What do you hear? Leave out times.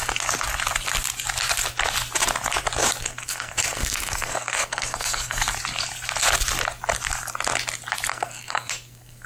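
Plastic Rubik's cube being twisted and handled close to the microphone.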